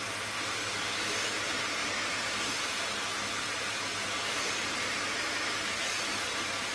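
Vacuum cleaner running steadily, its suction driving a working model beam engine, with one sharp click near the end.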